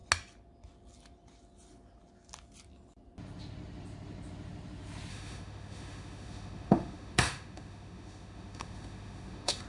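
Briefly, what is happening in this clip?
Eggs cracked against the rim of a mixing bowl.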